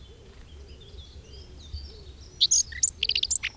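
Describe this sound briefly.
Small songbirds chirping and twittering in quick high bursts, with pauses between them.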